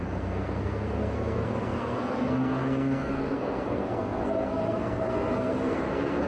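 City traffic ambience: a steady wash of road and engine noise that fades in quickly at the start and cuts off near the end.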